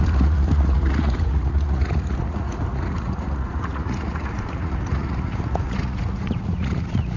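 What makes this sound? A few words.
horse hooves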